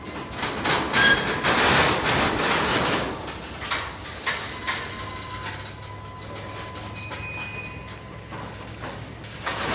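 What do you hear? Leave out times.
Railroad cars moving on track.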